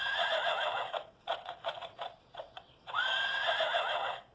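Recorded horse whinnying twice, with clip-clopping hooves between and after, played through the small speaker of a Melissa & Doug wooden farm sound puzzle when the horse piece is lifted out. The sound is thin, with no low end. Each whinny is a high note that wavers for about a second, the first at the start and the second about three seconds in.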